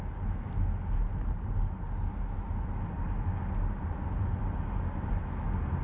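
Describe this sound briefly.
Car driving: a steady low rumble of engine and road noise, with tyre noise on a rain-wet road.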